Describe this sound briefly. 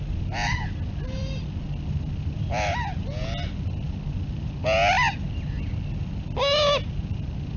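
Australian magpies calling: a series of short notes that bend up and down in pitch. They start faint and get more frequent and louder.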